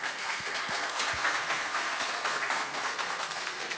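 Audience applauding: a steady patter of many hands clapping that dies down near the end.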